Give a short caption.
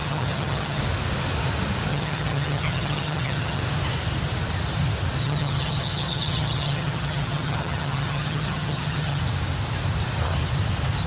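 Narrow-gauge peat-railway diesel locomotive hauling skip wagons away across the moor, a steady low engine rumble mixed with wind on the microphone.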